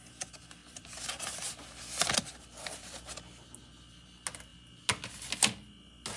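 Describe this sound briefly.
Thin plastic takeout container being handled and its clear lid unsnapped and taken off: bursts of crinkling and clicking with several sharp snaps, over a faint steady hum.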